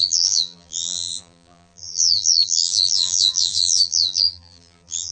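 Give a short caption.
Caged white-eye singing.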